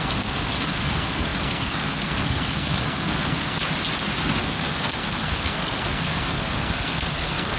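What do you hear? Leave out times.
Heavy rain pouring steadily, with scattered sharp taps of drops striking nearby surfaces.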